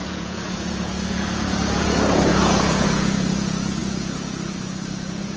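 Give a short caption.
A motor vehicle passing.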